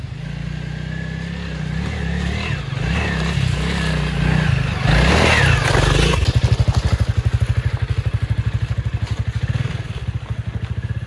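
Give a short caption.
Adventure motorcycle engine running at low speed on a rocky trail.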